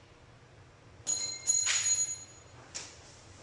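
Steel spike nail dropped from six feet hitting a hard floor: a sharp ringing metallic clink about a second in, a louder second strike as it bounces and clatters for under a second, then one last short clink.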